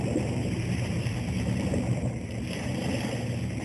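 An engine running steadily with a low, even hum, under wind and outdoor noise.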